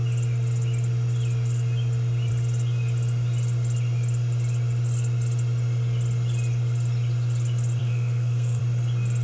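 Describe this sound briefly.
Air Cool ceiling fan with a footprint-vent motor housing running, its motor giving a steady low hum.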